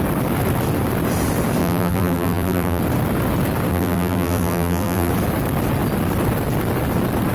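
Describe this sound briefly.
Steady, loud rush of wind on the microphone over the low drone of a motorcycle cruising at highway speed.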